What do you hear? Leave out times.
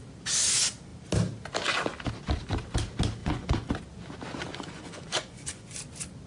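Hands working through a tub of dry powdered cleanser.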